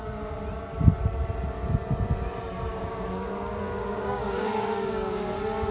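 DJI Phantom 4 Pro V2 quadcopter's propellers and motors humming steadily while it carries a slung payload, getting louder over the last few seconds as it flies closer, the pitch wavering slightly as it maneuvers. A low thump about half a second in, over a rumble of wind on the microphone.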